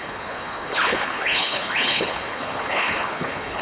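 Steady rushing noise of river rapids. About a second in comes a falling whoosh, followed by two short rising sweeps.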